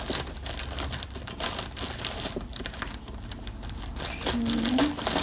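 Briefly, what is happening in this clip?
Crinkling and rustling of plastic packaging and bubble wrap, handled by hand as a parcel of books is unpacked. The crackles come irregularly and without a break.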